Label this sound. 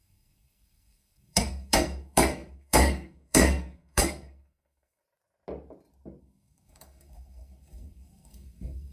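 hammer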